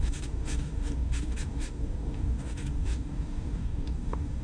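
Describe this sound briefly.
Writing by hand on paper.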